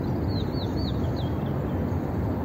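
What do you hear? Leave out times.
Steady outdoor background noise, low and even throughout, with a few small birds chirping over it.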